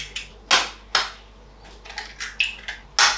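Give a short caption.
Kitchen handling sounds with no speech.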